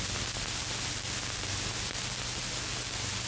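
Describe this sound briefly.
Steady faint hiss and low hum with three sharp clicks: the bare noise floor of a silent archival film transfer, with no sound from the passing tanks.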